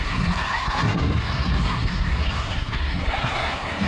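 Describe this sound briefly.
Electric RC buggies racing around a dirt off-road track, a faint motor and tyre noise heard under a steady low rumble.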